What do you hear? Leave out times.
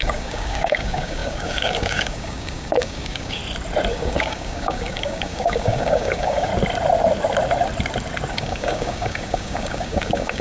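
Muffled underwater sound picked up by a camera submerged over a coral reef: water sloshing and gurgling, with scattered sharp clicks and knocks.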